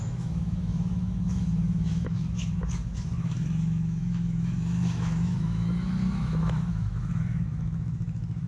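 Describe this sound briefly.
Street traffic: motor vehicles running close by, under a steady low rumble, with faint scattered clicks and distant voices.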